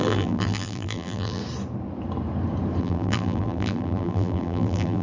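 A person slurping instant noodles off chopsticks. There are hissing slurps through the first two seconds, then a few short wet smacks of chewing and sucking in noodle strands, over a steady low hum.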